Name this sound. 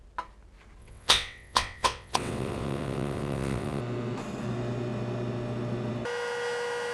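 angle grinder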